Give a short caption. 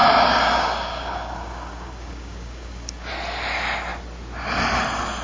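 A woman breathing out heavily through a wide-open mouth close to the microphone: three long exhales, the first the loudest and longest.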